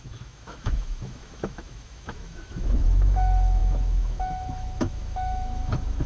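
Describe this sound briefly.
A car door opens.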